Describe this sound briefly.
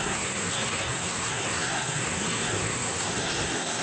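Outdoor ambience: insects keep up a steady, high-pitched drone.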